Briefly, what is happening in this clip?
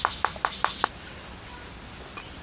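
Hands scraping and scooping loose soil out of a hole.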